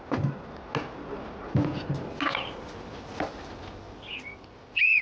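Kitchen knives chopping broccoli on wooden cutting boards: about five sharp, irregular knocks spread over a few seconds. A short, high squeak comes near the end.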